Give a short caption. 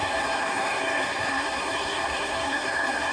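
Kent surface grinder running: a steady machine hum made of several even tones.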